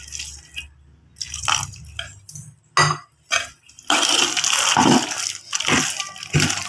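Thick idli batter being mixed by hand in a metal vessel, with a little water just worked in: irregular wet strokes that become denser and more continuous from about four seconds in.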